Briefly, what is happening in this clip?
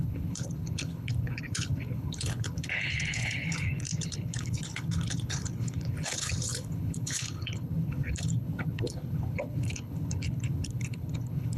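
Close-up chewing and biting of a chicken cheesesteak sub on a soft roll.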